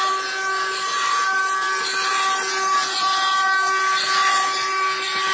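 Wooden axle of a Brazilian ox cart (carro de boi) singing as the cart rolls: a loud, sustained whistle-like squeal of wood turning against wood. It wavers and breaks off briefly now and then, over the rattle of the solid wooden wheels on the dirt road.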